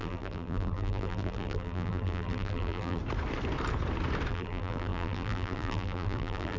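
Mountain bike riding down a rough dirt trail: a loud, steady rush of wind on the camera's microphone and tyre rumble, broken by frequent sharp knocks and rattles from the bike.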